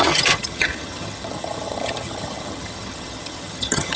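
Small clicks and rattles of metal alligator-clip test leads and coils being handled on a workbench, mostly in the first half second and again near the end, with quiet between.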